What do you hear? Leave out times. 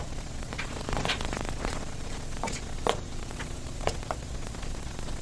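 Steady low mains hum and hiss on an old videotape soundtrack, with faint scattered clicks and crackles.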